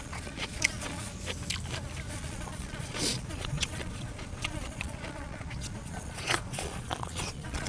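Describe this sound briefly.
A fly buzzing steadily close to the microphone.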